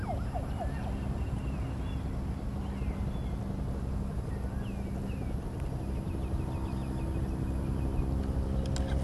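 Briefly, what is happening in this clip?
Outdoor ambience with a low rumble, likely wind on the microphone.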